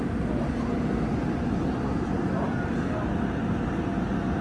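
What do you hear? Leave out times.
Incheon Metro Line 1 train running at steady speed through a tunnel: a constant rumble of wheels on rail and running gear.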